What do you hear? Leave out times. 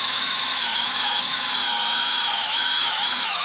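DeWalt XR brushless hammer drill boring a large hole saw through a wooden board on speed 3. A few short clicks and knocks come first.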